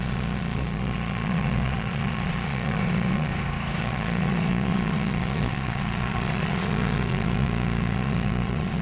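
Gas-engine pressure washer running at a steady pitch, with the hiss of its water jet spraying against the side-by-side's body and wheel. The spray gets a little louder about one and a half seconds in.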